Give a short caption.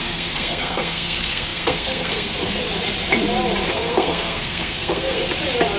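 Sliced carrots and garlic sizzling steadily in oil in a non-stick wok while a slotted spatula stir-fries them, with sharp scattered taps and scrapes of the spatula against the pan.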